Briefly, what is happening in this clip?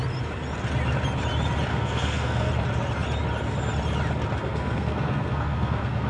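Tracked armoured vehicle's engine running steadily.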